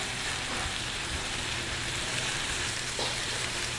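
Shuijian bao (pan-fried buns) sizzling in oil in a large flat pan: a steady frying hiss, with a brief ringing clink right at the start.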